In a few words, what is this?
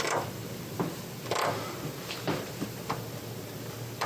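cat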